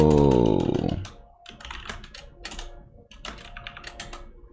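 Typing on a computer keyboard: irregular, scattered keystrokes as a short terminal command is typed.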